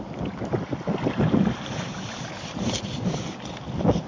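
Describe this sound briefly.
Wind gusting on the microphone, with water splashing as a hooked fish is played and netted from the bank, and a few sharp clicks along the way.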